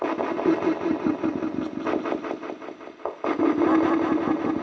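Spirit communication device (a spirit-box-style echo device) sounding from its speaker grille: a continuous stream of choppy, garbled sound with short pitched fragments breaking up every fraction of a second, the output in which EVP responses are listened for.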